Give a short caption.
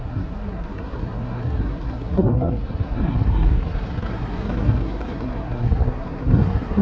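City street traffic noise.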